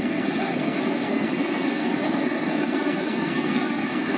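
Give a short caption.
Hot oil bubbling and sizzling in an iron kadhai as fried bombil (Bombay duck) fish are lifted out on a slotted spatula, over a steady low roar.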